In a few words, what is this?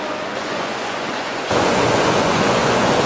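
floodwater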